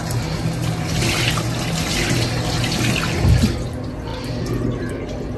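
Water running from a tap onto a microfibre cloth being rinsed and squeezed in a sink, splashing into the basin. The splashing eases about three and a half seconds in.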